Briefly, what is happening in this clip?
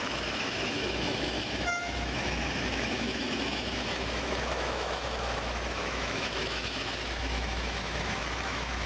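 Three-car diesel multiple unit (UTD) pulling out of a station and passing close by.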